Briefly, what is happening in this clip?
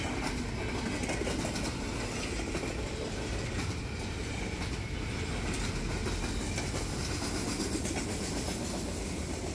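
Freight train cars rolling past in a steady, loud rumble, with occasional clicks from the wheels.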